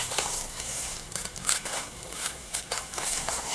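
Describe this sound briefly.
Scissors cutting along a pencilled outline in a thin glossy magazine page: quiet, irregular snips, many close together.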